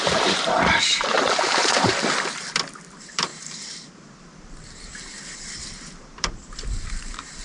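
Water splashing and sloshing for a few seconds, followed by a few scattered knocks and clicks.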